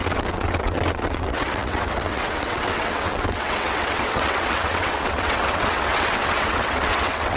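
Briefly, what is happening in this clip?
Wind buffeting and crackling on a phone microphone on a moving motorcycle or scooter, a steady rushing noise with road and riding noise underneath.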